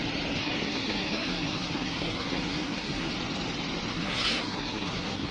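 Diesel engine of a coach bus running with a steady low hum as the bus rolls slowly into the stop. A brief hiss about four and a half seconds in.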